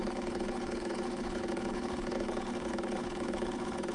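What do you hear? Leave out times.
Decent DE1 espresso machine's pump running with a steady hum as it pulls a shot, the pressure rising into the main extraction.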